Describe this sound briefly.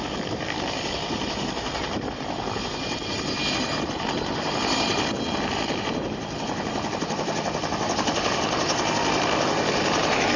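Westland Whirlwind rescue helicopter hovering and manoeuvring low, its rotor and engine running steadily.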